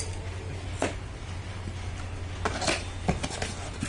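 Cardboard product box handled by hand and slid open from its sleeve: a few sharp taps and clicks of fingers on cardboard, the loudest about a second in and near three seconds in, with smaller ones near the end.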